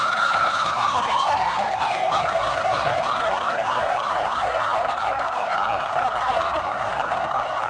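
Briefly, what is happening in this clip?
Siren sounding throughout in a fast, rapidly repeating yelp.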